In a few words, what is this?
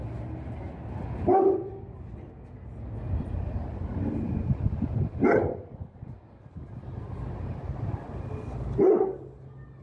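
dog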